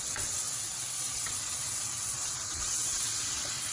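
Chopped onions, cashews and ginger-garlic paste sizzling steadily in hot oil in a non-stick kadai, a wooden spatula stirring chilli powder through them. One short sharp click comes about half a second in.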